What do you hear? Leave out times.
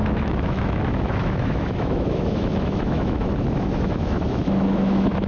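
Yamaha WaveRunner jet ski engine running with a steady hum.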